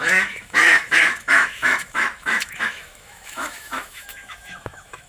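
Waterfowl calling in a quick run of about nine nasal honks, about three a second, which fade out around the middle. Softer biting and chewing sounds follow as a poori is eaten.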